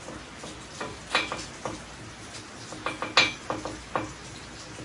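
Metal hand tools clicking and clinking as they are handled and worked at a bare engine block: about ten irregular sharp clicks, the loudest about a second in and about three seconds in.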